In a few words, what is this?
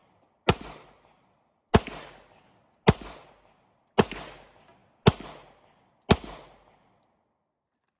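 pistol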